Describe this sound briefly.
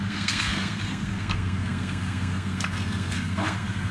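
Diesel engine of heavy demolition equipment, most likely the excavator, running steadily, with scattered sharp knocks and cracks of debris being broken.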